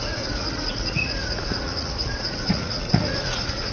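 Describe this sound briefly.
Steady high-pitched insect chorus from the surrounding vegetation.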